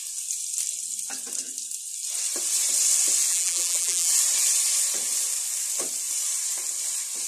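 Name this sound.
frying food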